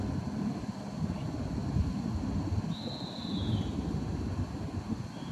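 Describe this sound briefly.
Steady low rumble from an EP07 electric locomotive standing at the platform.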